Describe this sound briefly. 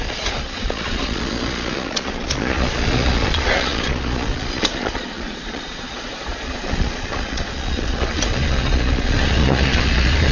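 Mountain bike descending a dirt trail: wind buffets the camera microphone, and the tyres run over dirt while the bike clicks and rattles over bumps.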